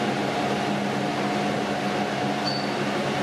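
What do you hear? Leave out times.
A steady machine hum with a constant hiss, a held mid-pitched tone and several low tones underneath, unchanging throughout.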